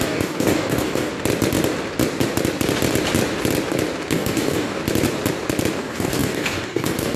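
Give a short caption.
Fireworks display.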